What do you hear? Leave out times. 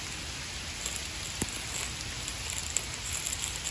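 Steady rain falling and pattering on wet surfaces, over a low rumble.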